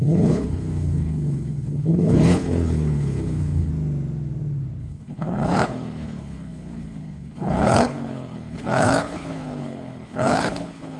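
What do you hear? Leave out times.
A 2015+ Mustang GT's V8 revved in place through aftermarket axle-back exhausts, in a string of short rising blips over idle. First comes a Flowmaster American Thunder.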